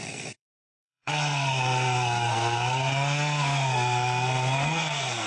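Two-stroke chainsaw running; after a brief break of silence it runs at high revs, cutting through a log, the engine note sagging slightly under load. Near the end the revs rise briefly, then fall away as the throttle is let off.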